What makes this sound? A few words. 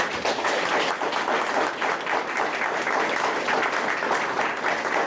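applause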